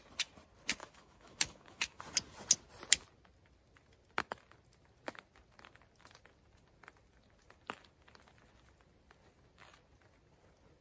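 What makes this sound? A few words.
tinder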